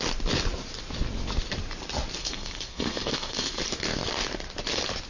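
Paper and cardboard rustling as hands fold back a shipping box's flaps and move a loose sheet of paper, heard as irregular short crackles and light taps.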